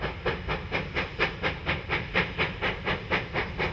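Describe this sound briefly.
GMAM-class Garratt steam locomotive working steam.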